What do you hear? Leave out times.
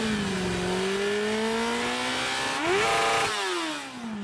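Motorcycle engine revving up and down: a couple of quick blips.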